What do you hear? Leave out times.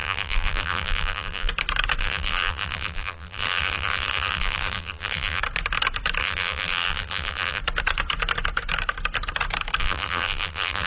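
Steady typing on a mechanical keyboard with unlubed Everglide Red 67g linear switches fitted with switch films, under white PBT keycaps on an Archon AK87 tenkeyless board: a dense, continuous run of key clacks.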